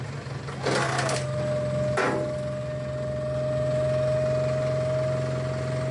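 A pickup dump truck's hydraulic pump cuts in with a clunk about a second in and runs with a steady whine while the dump bed is raised, over the engine idling. A single sharp clack sounds about two seconds in.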